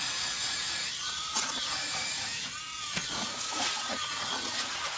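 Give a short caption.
Power ice auger's motor running hard as it bores into the lake ice.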